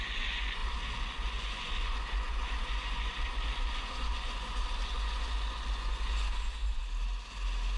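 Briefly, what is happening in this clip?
Racing kart's engine running hard at high revs, heard from an onboard camera, over a constant heavy low rumble.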